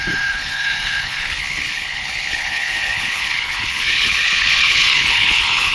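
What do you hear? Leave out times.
Two radio-controlled aerobatic profile planes flying together, a gas engine's buzz and an electric motor's whine, their pitches gliding up and down with the throttle.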